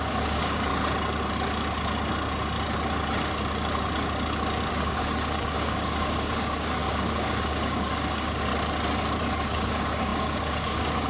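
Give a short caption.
Truck-mounted borewell drilling rig running steadily as it drills, with a loud, unbroken engine hum while rock dust and cuttings blow out of the hole.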